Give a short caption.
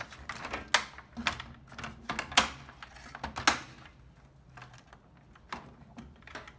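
Irregular plastic clicks and knocks as a replacement Whirlpool top-load washer control board in its plastic housing is pressed and snapped into its locking tabs on the metal console.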